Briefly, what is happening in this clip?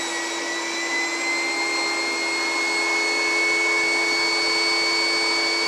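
Portable table saw running with a steady high motor whine while it cuts bridle-joint slots in alder stock fed upright on a fence-riding jig.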